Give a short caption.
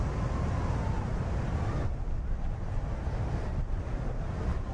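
Ocean surf breaking and washing on a sandy beach, with wind buffeting the microphone in a heavy low rumble.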